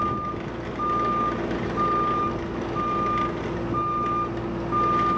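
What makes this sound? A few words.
mini excavator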